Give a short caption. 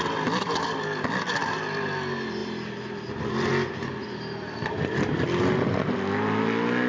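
Race car engine accelerating hard through the gears: its pitch climbs, drops at each upshift and climbs again.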